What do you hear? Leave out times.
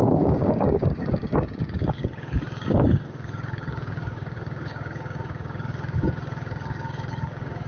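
A vehicle ride.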